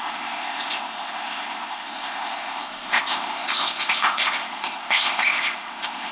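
A steel trowel scraping and clinking against a metal basin while scooping and mixing cement mortar. The clatter starts a few seconds in and comes in quick, uneven strokes.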